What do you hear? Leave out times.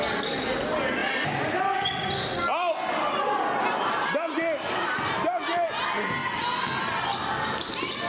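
Basketball game play on a hardwood gym floor: the ball bouncing and sneakers squeaking in short chirps, with voices of players and spectators carrying in the echoing hall.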